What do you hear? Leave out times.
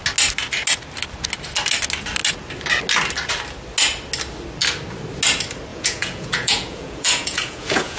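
Torque wrench ratcheting as the water pump bolts on a 7.3 IDI diesel's front cover are tightened to about 18 foot-pounds: many short, sharp clicks in quick runs, with the light clink of tool on metal.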